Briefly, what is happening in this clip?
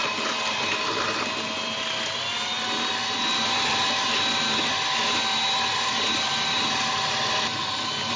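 Electric hand mixer beating eggs and sugar in a bowl, its motor whining steadily.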